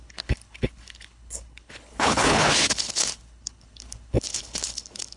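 A loud crunching rustle about two seconds in, lasting under a second, followed by scattered small clicks and rustles.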